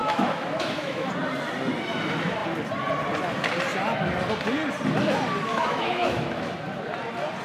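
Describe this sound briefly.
Ice hockey rink sound: spectators' voices and calls throughout, with scattered sharp knocks of puck and sticks against the boards.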